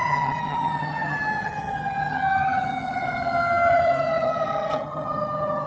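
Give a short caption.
Several fire engine sirens wailing at once, each rising quickly and falling slowly, out of step with one another, over truck engine rumble.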